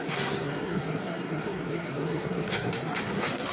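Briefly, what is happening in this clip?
Kitchen knife slicing a cabbage head into thin shreds on a cutting board: crisp cuts and taps in short runs of a few strokes, with pauses between the runs.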